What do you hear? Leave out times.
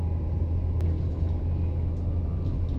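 Steady low rumble of an ICE 1 high-speed train running at speed, heard from inside a passenger car.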